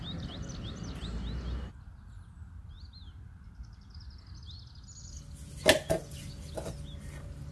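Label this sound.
birds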